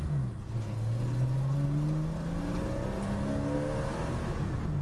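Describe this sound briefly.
Porsche Boxster S race car's flat-six engine heard from inside the cockpit, pulling away from a standstill and accelerating hard through the gears.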